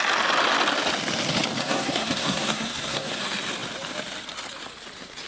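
Round plastic snow sled scraping over packed snow, a steady rough hiss that fades gradually as it slides away.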